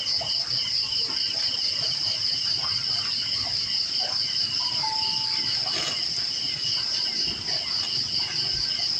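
A chorus of night insects trilling steadily in a fast pulsing rhythm, with a single faint click about five and a half seconds in.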